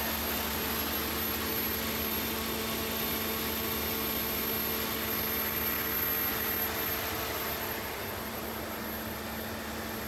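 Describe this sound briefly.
Volvo diesel engine of a GSW 280 generator set running steadily at 1500 rpm under a load test of about 100 kW.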